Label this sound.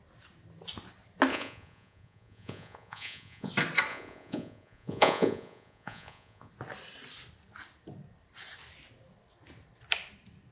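snips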